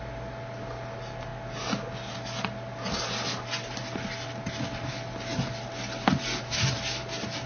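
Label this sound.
hand tool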